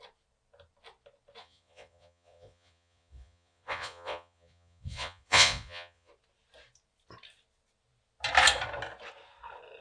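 Hand tools being handled on a workbench: a run of faint clicks and taps, then three louder short clatters about four, five and a half and eight and a half seconds in as tools are set down and picked up.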